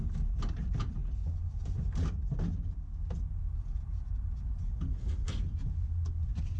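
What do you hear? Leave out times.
Nissan S13 plastic dashboard being worked loose and lifted out of the car: scattered knocks, clunks and scrapes of the dash against the frame and cage, over a steady low rumble.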